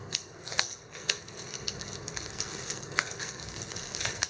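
Thin clear plastic bag crinkling and rustling as it is gathered and pulled tight around a camera lens by hand: irregular crackles with a few sharper cracks.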